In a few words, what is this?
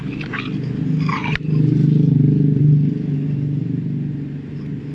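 engine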